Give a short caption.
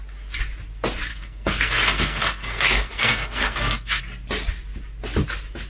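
Kitchenware being handled.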